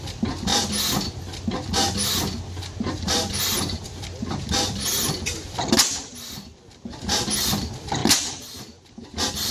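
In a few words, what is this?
stationary engine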